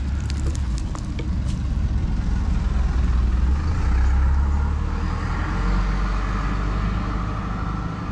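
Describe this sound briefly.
A road vehicle passing nearby.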